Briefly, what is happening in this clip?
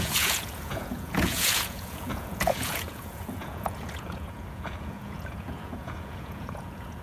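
A canoe moving over calm water, with a steady low rumble of wind on the microphone and faint small water sounds.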